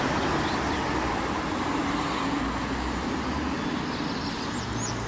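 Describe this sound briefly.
Road traffic.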